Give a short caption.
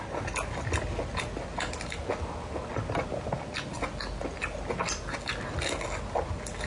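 A person biting and chewing crispy deep-fried pork intestine: a continuous run of many quick crunching crackles, with pieces torn off by hand between bites.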